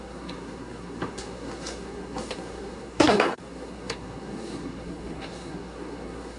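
Light clicks and scrapes of a knife and spoon working avocado halves as the pits are taken out and the flesh is scooped, with one louder knock about two and a half seconds in.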